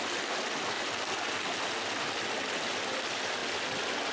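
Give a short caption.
Steady rushing of running water, an even hiss that holds level throughout.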